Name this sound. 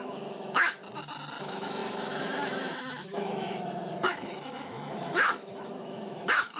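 dog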